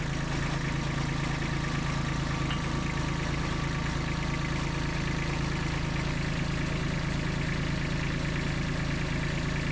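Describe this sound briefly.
A vehicle engine running steadily with a low hum.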